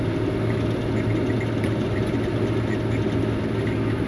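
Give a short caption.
Tractor engine running steadily, heard from inside the cab as the tractor drives across a field.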